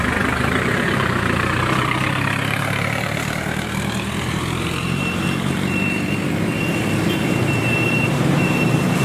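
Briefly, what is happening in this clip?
Street traffic with engines passing: motorcycle-tricycles and a truck.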